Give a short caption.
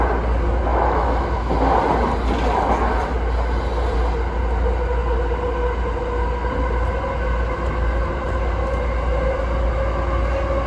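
E217 series electric train running, heard from the front of the leading car: a motor whine of a few tones climbs slowly in pitch as the train gathers speed, over a steady rumble of running.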